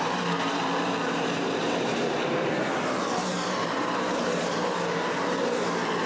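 Dirt-track modified race cars' V8 engines running hard around the oval: a loud, continuous din, with engine notes rising and falling as the cars pass.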